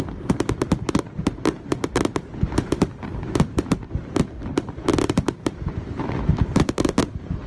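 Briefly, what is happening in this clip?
Aerial fireworks finale: a continuous barrage of shell bursts and crackling.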